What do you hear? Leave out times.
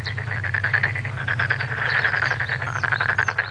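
A male frog calling, its paired vocal sacs swelling.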